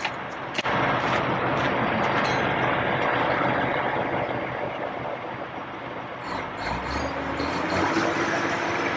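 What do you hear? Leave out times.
Heavy diesel machinery running steadily.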